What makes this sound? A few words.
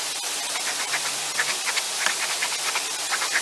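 hide stretching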